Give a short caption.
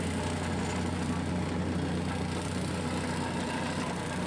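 Gasoline-engine vibratory plate compactor running steadily with a constant low drone as it compacts hot-mix asphalt into a cut-out pothole patch.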